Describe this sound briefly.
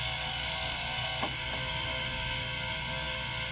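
Small ultrasonic cleaner running with water circulated through its tank by a small pump: a steady electric buzz made of many held tones, with scattered faint clicks.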